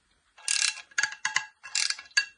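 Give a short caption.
Quarter-inch mini ratchet working back and forth.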